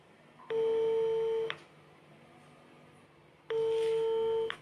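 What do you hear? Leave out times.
Telephone ringback tone in the earpiece of a mobile call being placed.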